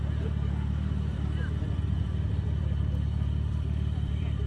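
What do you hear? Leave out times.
A car engine idling steadily with a deep, low exhaust note, with people talking in the background.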